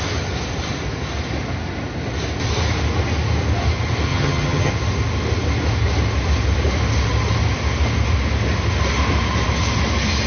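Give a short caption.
Freight train cars rolling past.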